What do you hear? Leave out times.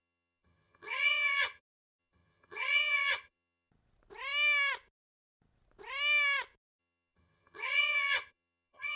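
Recorded cat meows played over and over at an even pace.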